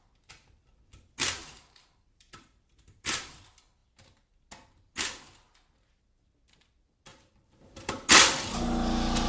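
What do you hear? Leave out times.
Short bursts of a pneumatic tool running the transmission pump's 8 mm bolts, each burst separate with pauses between.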